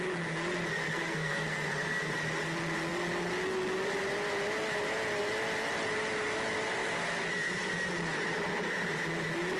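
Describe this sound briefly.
Dirt-track modified race car's V8 engine heard from inside the cockpit, running hard at race speed.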